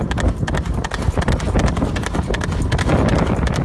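Horses' hooves clopping on a trail, a quick, continuous run of sharp clops from the ridden horse and the one following.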